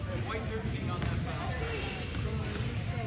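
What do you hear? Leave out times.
Basketball bounced a few times on a hardwood gym floor at the free-throw line, under scattered voices echoing in the gym.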